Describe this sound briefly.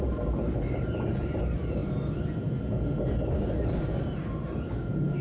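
Alstom Citadis tram running, heard from on board.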